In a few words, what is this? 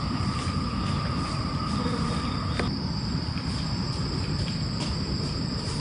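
insects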